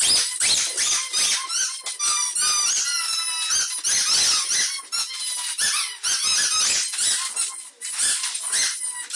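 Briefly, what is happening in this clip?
Dogs chewing squeaky toys: a rapid, unbroken run of high-pitched squeaks that slide up and down in pitch.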